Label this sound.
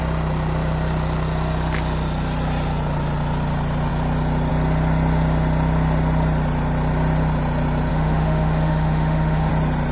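generator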